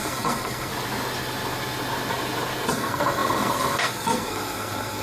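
3D printer laying down a skirt: the steady hiss of its cooling fans, with four sharp clicks or knocks, one under half a second in and three more between about two and a half and four seconds in.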